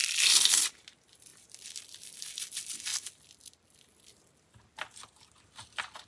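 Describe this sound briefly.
Close handling noises: textured rubber gloves rustling and rubbing against a Glock magazine, a hard plastic pistol case and its foam lining, with scattered sharp plastic clicks and knocks and a few longer rustling passes.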